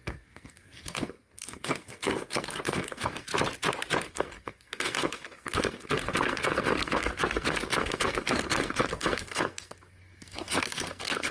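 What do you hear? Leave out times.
Shears snipping through a stiff clear plastic clamshell package, the plastic crackling and crinkling as it is cut and pulled apart.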